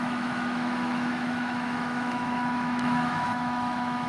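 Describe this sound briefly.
Claas Jaguar 970 self-propelled forage harvester chopping maize alongside a Fendt tractor and trailer.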